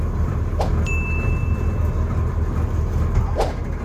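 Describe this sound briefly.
Shrimp trawler's diesel engine droning steadily.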